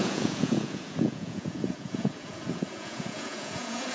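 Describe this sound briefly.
Wind buffeting the microphone in irregular gusts over the steady wash of surf on the beach.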